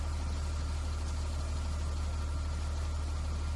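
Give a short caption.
Automatic gantry bus washing machine running its rotating brushes along a coach.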